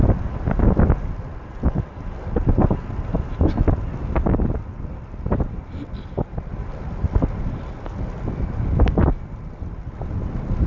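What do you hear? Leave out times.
Wind buffeting the microphone of a camera mounted on a recumbent trike riding along a wet road in the rain. It is a gusty rumble broken by frequent short knocks and pops.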